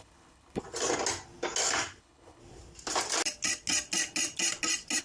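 Two short knocks, then raw eggs being beaten with a fork in an enamel bowl, the fork clicking rapidly against the bowl at about five strokes a second.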